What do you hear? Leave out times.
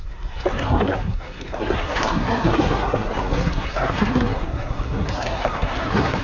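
Wind buffeting the microphone over sea water sloshing around a small outrigger boat: an uneven rushing noise with a heavy low rumble.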